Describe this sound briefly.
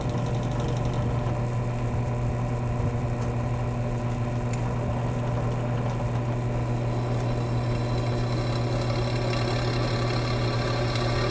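Benchtop drill press running with a steady hum, its bit drilling into a flat metal bar.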